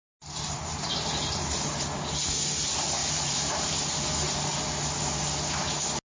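Hot wok sizzling loudly, with a steady low hum beneath. The hiss grows louder about two seconds in, and the sound cuts off abruptly near the end.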